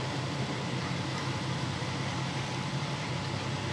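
Steady low engine hum that holds level throughout, with an even noisy haze over it.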